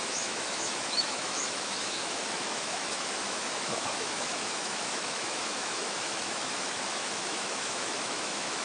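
Mountain stream running fast over rocks, swollen by rainy-season rain: a steady rush of water. A few short high chirps sound in the first couple of seconds.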